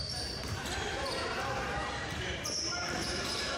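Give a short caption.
Basketball bouncing on a hardwood gym floor with sharp, repeated impacts, mixed with indistinct shouting voices of players and spectators, all echoing in a large gymnasium.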